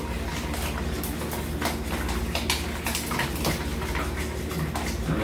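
Utensils stirring thick homemade flour-and-salt paint in small plastic bowls, making irregular light clicks and scrapes against the plastic, over a low steady hum.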